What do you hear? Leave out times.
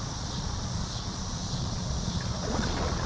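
Tailwater river water running steadily.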